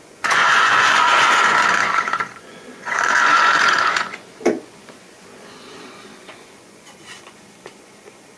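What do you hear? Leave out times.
Model railway locomotive's small electric motor whining with the rattle of wheels on the track, in two short runs.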